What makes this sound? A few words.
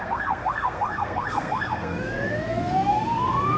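siren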